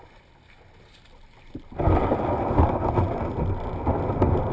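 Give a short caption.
Kayak hull grinding and scraping up onto a pebble and shell beach.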